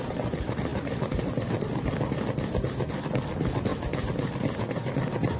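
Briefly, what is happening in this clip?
Wooden spoon beating a cake mixture in a stainless steel bowl: a steady, irregular run of quick knocks and scrapes against the metal.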